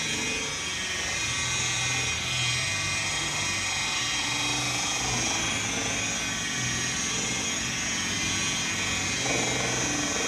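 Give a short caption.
DeWalt rotary polisher with a wool buffing pad running steadily against a truck's plastic headlight lens, its motor giving a steady high whine.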